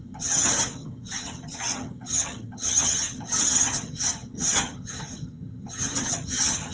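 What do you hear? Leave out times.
Small VEX IQ competition robot's electric motors and wheels whirring in many short stop-start bursts as it is driven and lifts game pieces, with a steady low hum underneath.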